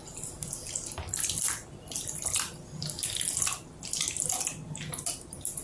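Pieces of set jelly being scraped off a plate with a silicone spatula and dropped into thick custard: an irregular string of soft, wet scrapes and squelches.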